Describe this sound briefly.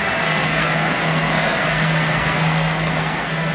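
A train running through on the main line, its noise slowly fading as it moves away.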